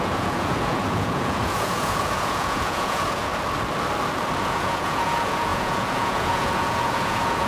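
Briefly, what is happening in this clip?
Soundtrack of tornado footage playing back.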